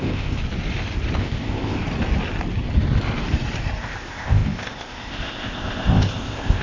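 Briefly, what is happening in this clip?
Mountain bike rolling fast down a dirt singletrack: wind buffeting the camera microphone and knobby tyres on dirt, with frequent short knocks and rattles from the bike over bumps.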